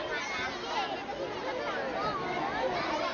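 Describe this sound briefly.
A crowd of children's voices chattering and calling out over one another, cutting in abruptly.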